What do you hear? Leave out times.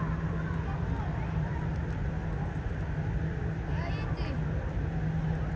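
Scattered distant shouts and calls from youth football players on the pitch, echoing in a large air-supported dome, over a steady low hum.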